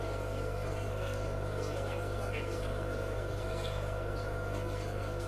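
Aquarium pump running with a steady electric hum and a soft wash of moving water.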